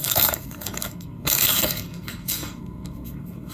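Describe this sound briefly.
Crinkly wrapper of a Donruss football card pack being torn open and crumpled.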